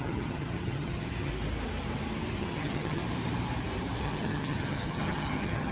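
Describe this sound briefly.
Vehicle traffic on a wet city street.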